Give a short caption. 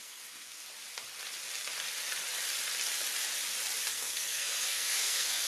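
Pan of chanterelles and sliced leek cooking. First it simmers faintly under a glass lid, with a few light ticks.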